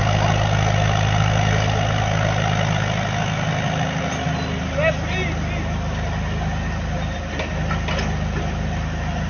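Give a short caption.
Diesel engines of a Komatsu PC78UU mini excavator and a dump truck running steadily while the excavator digs and loads dirt.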